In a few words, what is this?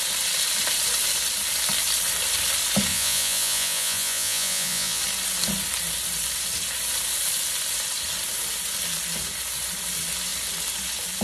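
frying onions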